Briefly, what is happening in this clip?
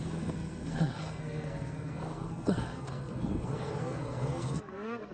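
Snowmobile engine running under a steady rush of wind and snow noise.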